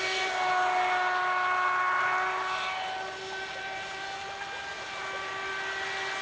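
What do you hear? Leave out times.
Traxxas Spartan RC boat's Velineon brushless motor, on a 4S LiPo, whining steadily at speed as the boat runs across the water, its pitch shifting a little with throttle. The hiss of the hull and spray swells and fades several times as the boat passes and turns.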